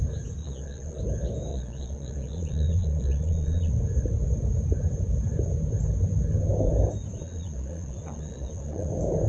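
Frogs calling in a series of short repeated chirps, about three a second, which thin out about three and a half seconds in, with a few more calls later, over a steady high-pitched trill.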